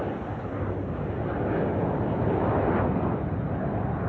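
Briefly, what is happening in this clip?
Jet engines of a close formation of Frecce Tricolori Aermacchi MB-339 jets flying past in a display.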